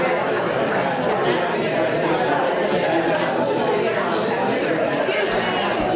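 Many people talking at once in pairs: a steady hubbub of overlapping conversations across a large room, with no single voice standing out.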